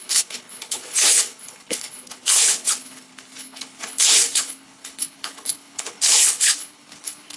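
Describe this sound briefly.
Cordless impact driver running in short rattling bursts as it spins out the axle flange bolts on a Silverado 2500HD full-floating rear hub.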